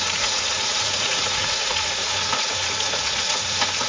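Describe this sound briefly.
Beef roast searing in hot lard in a cast-iron Dutch oven, a steady sizzle of hot fat.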